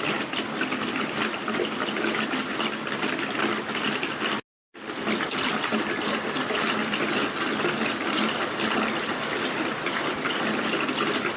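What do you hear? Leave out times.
Steady rain, a dense even hiss scattered with many separate drop ticks.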